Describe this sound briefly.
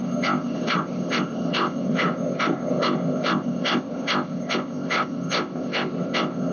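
Steam locomotive working a train.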